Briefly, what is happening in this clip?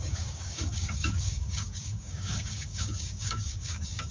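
Light, irregular metallic clicks and ticks of a Torx bit on an extension bar turning and catching in the small Torx cap-head bolts of a van's front wheel hub. A faint steady low hum underneath.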